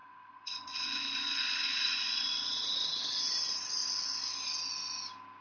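A kitchen knife's edge ground against a spinning sharpening wheel on an electric motor: a loud, high-pitched grinding hiss starting just under a second in and stopping about five seconds in, over the motor's steady hum. The blade goes back onto the wheel right at the end.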